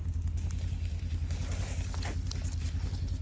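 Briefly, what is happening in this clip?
A steady low engine-like hum runs throughout.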